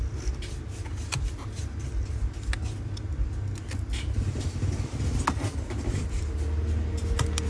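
Thin metal screen-opening pick scraping and tapping along the edge of an iPhone 13's cracked display, with small scratches and clicks and two sharper clicks in the second half, over a steady low hum.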